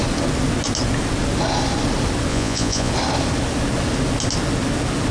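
Clicking at a computer's mouse and keys: three quick double clicks, about two seconds apart, over a steady microphone hiss.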